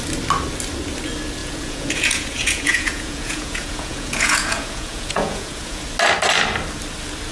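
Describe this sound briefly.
Eggs being cracked and broken open over a glass mixing bowl: sharp clicks and short crackling bursts of shell at irregular intervals.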